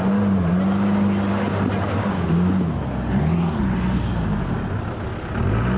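Engine of an off-road 4x4 held at high revs, dipping in pitch twice near the middle and revving up again near the end.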